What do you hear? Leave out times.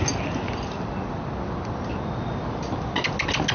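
A puppy mouthing a squeaky rubber toy ball.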